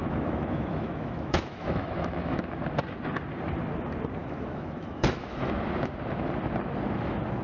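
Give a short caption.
Fireworks display: aerial shells bursting in a dense, continuous crackle and rumble.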